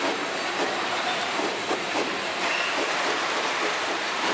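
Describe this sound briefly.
Automatic bottle packaging line running: the conveyor and capping machine give a steady mechanical din.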